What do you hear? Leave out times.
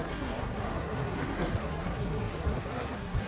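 Steady wind noise on the microphone, a rushing haze with a low rumble beneath it.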